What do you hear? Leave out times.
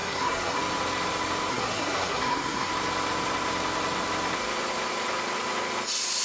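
Grinding wheel on the arbor of a Kearney & Trecker horizontal mill, running with a steady whine while it grinds the top of a hardened, weld-built-up steel rack. The hiss of the wheel on the hard steel comes and goes.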